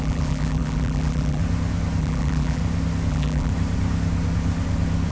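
A steady low hum, unchanging throughout, with no other clear sound.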